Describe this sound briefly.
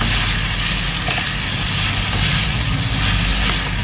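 Spaghetti being tossed and stirred with wooden utensils in a frying pan still on the heat: a steady sizzle from the hot fat, with the irregular scrape and slap of the strokes.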